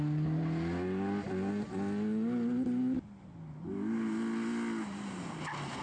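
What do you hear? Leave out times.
Honda Civic Type R's four-cylinder engine revving hard, its pitch climbing again and again and dropping away on lifts and gear changes, with tyres squealing and skidding through tight turns.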